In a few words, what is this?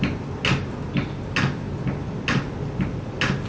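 clock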